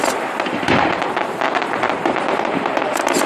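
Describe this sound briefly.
Fireworks display: a rapid, near-continuous run of bangs and crackling as shells burst one after another.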